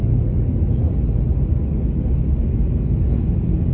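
Steady low rumble inside an airliner's cabin as it taxis after landing.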